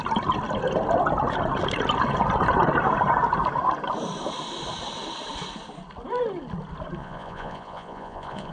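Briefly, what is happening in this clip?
Scuba breathing through a regulator underwater: a hiss on each inhale and gurgling bubbles on each exhale.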